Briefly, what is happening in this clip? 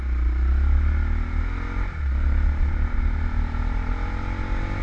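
Off-road motorcycle engine running under load along a dirt lane.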